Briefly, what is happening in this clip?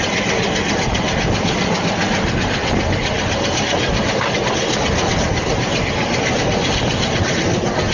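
Passenger train hauled by an ALCo diesel locomotive, heard from a coach while running: wheels clattering over the rail joints under the steady note of the diesel engine.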